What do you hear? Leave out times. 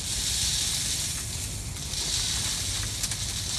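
Dry chicken feed pouring from a bucket through a funnel into an upright 2-inch PVC feeder tube.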